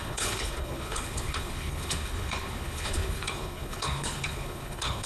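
Light metallic clicks and taps, irregular, a few a second, as the rear dead axle's mounting bolt is worked out of its bush by hand.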